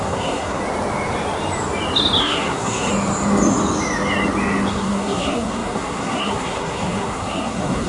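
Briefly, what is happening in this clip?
Birds chirping: short chirps repeat throughout.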